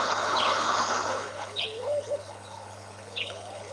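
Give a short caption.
Wild birds calling.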